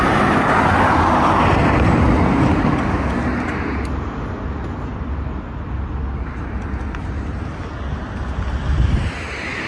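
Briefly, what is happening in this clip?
Street traffic: cars passing on a road, each passing swelling and fading, over a steady low rumble.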